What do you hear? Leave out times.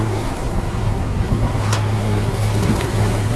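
Boat engine running steadily at trolling speed with a constant low hum, over the rush of wake water along the hull and wind on the microphone.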